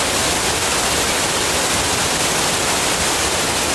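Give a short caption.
Irrigation water pouring over the concrete notched weirs of a flow-dividing works and splashing into the channel below: a steady rush of falling water.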